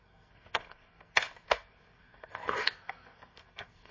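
Paper trimmer cutting a sheet of patterned paper: a few sharp clicks as the paper and cutting arm are set, then the short hiss of the cut about two and a half seconds in.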